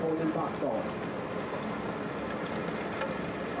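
Erkat hydraulic drum cutter on a mini excavator, its two pick-studded drums spinning down into soil: a steady, dense crackle of many small clicks as the picks strike earth and small stones.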